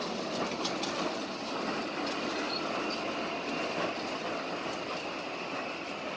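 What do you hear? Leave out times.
Tractor-drawn apple harvester running with its elevator conveyor tipping cider apples into a trailer: a dense mechanical clatter of the machine over the tractor's engine, with apples tumbling.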